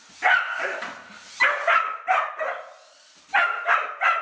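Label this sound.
dog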